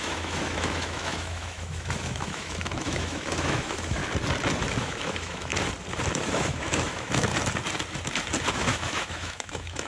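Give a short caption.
Seed oats pouring from a sack into a seed drill's hopper: a continuous hiss of grain that swells several times as the sack is tipped.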